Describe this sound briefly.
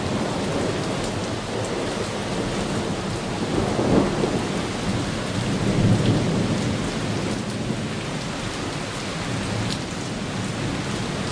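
Heavy thunderstorm rain falling steadily.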